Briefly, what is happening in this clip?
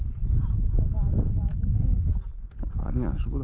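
Steady low rumble of a small wooden boat under way on a river.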